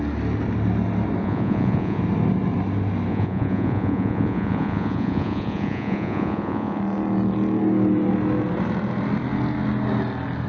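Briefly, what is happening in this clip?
Several dirt-track race trucks running hard around the oval at once, their engines a continuous loud drone whose pitch rises and falls as they accelerate out of the turns and pass by.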